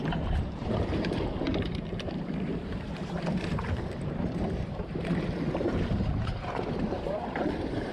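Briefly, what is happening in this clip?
Wind buffeting the microphone over water sloshing and splashing against a fishing boat's hull, with irregular small splashes at the surface alongside.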